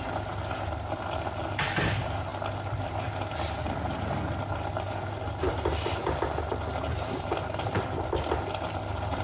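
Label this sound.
simmering food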